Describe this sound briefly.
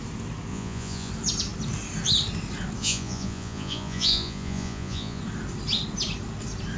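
Short, high bird chirps at irregular intervals over a faint steady low hum.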